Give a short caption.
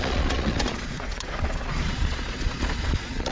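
Mountain bike descending a rocky dirt trail: constant rumble of wind and tyres on dirt with frequent clattering knocks from bumps.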